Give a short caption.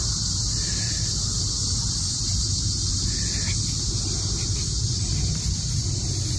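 Steady, high-pitched chorus of summer evening insects, an unbroken shrill hum with a faint low rumble underneath.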